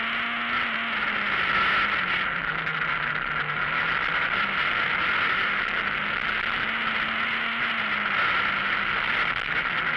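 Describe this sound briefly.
Citroën Saxo VTS rally car's four-cylinder petrol engine driven hard on a stage, heard from inside the cabin. The engine note rises and drops repeatedly over a steady wash of engine and road noise.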